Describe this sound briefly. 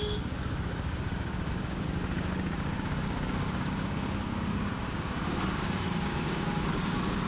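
Steady engine and road noise of a Honda commuter motorcycle riding slowly in heavy city traffic.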